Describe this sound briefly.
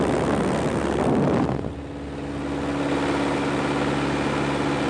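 Piper Cub's engine and propeller droning steadily, heard from inside the cockpit.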